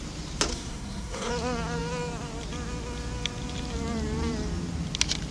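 Patchwork leaf-cutter bee (Megachile centuncularis) buzzing in flight: a wavering hum that starts about one and a half seconds in and lasts about three seconds. A sharp click comes about half a second in, and a few short clicks near the end.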